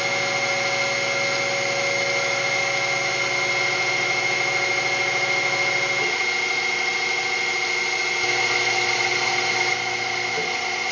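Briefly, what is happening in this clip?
Sherline CNC mill cutting Delrin on its rotary fourth axis.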